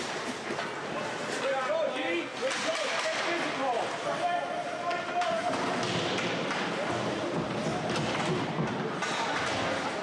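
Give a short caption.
Ice hockey game heard from rinkside: spectators' voices and shouts over repeated knocks and thuds of sticks, puck and boards.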